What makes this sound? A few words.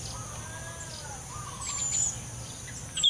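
zebra dove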